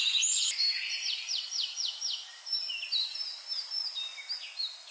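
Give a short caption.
Small songbirds chirping and trilling in bursts of quick, high notes.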